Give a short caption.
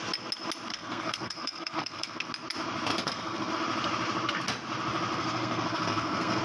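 Workshop bench work: a steady machine hum under repeated metal taps and knocks.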